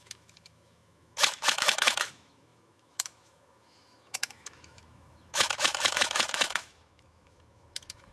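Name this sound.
airsoft gun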